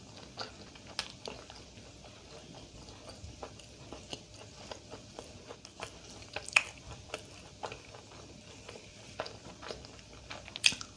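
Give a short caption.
Close-miked chewing and wet mouth sounds of someone eating roti with chicken curry: soft clicks and smacks, with a few sharper clicks standing out.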